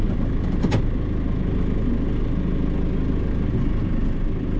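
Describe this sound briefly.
John Deere 2755 tractor's diesel engine running steadily, heard from inside the cab, with a few light clicks.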